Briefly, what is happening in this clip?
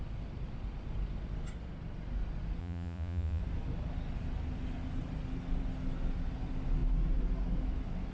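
Street traffic.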